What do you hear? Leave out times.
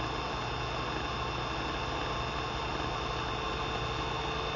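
Watchmaker's lathe motor running with a steady whine and low hum while a steel watch screw spins in its collet against a hand-held abrasive stone, slowly grinding the flat screw head toward a dome.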